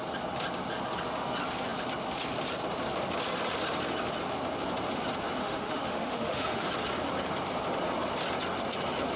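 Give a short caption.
Limited express Sonic electric train running at speed, heard from inside the passenger cabin: a steady rumble of wheels on rail with scattered clicks from the track.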